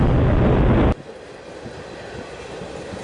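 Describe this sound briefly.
Freight train of covered hopper cars rolling past, steel wheels running on the rails with a steady rumble and clatter.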